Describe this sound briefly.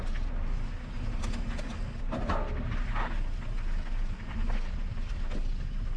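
Mountain bike riding over rough dirt trail: steady wind rumble on the camera microphone with frequent short rattles and knocks from the bike over bumps.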